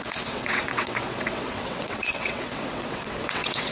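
Scissors snipping through plastic drinking straws: a handful of short, crisp cuts a second or more apart.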